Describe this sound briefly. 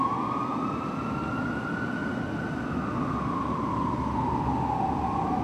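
Fire truck sirens wailing in slow rising and falling sweeps that overlap and slowly fade with distance, over a steady low rumble.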